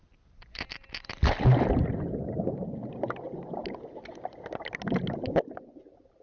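A body plunging into a pond with a splash about one and a half seconds in, recorded from an action camera inside a waterproof housing, then muffled underwater bubbling and churning that dies away just before the end.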